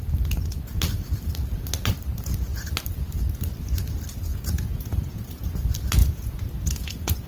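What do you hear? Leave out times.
A knife cutting whole tomatoes inside a cooking pot.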